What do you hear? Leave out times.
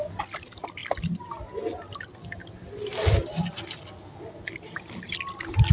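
Wet sand-cement lumps being squeezed, crumbled and dipped by hand in a plastic tub of water: irregular squelching, dripping and splashing.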